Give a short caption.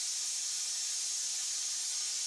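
Handheld plasma cutter cutting steel: a loud, steady hiss of the arc and air jet.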